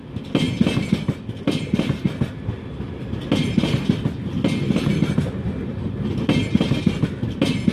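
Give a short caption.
LHB passenger coaches of the 22351 Patliputra–Yesvantpur Superfast Express rolling past.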